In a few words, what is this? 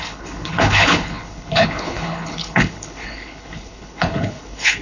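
knocking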